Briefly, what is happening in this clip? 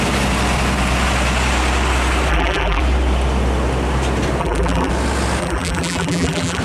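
Heavy diesel trucks, loaded Hino 500s among them, running past at close range in slow traffic, their engines and tyres making a steady road noise. The low engine rumble is strongest in the later part.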